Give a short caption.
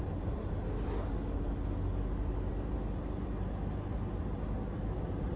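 Steady engine and road rumble heard inside the cab of a Hino Profia semi-trailer tractor on the move, with a few light knocks.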